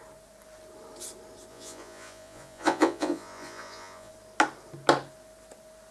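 Paintbrush scrubbing and swirling paint in the wells of a plastic watercolour palette, then a few sharp clicks and taps of the brush against the hard palette as it is knocked and laid down: a quick pair about three seconds in, two more about a second later, and one near the end. A faint steady hum lies underneath.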